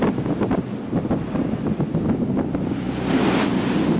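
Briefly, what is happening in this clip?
Sportfishing boat running at sea: water rushing and splashing along the hull, with wind buffeting the microphone and a steady low engine drone underneath.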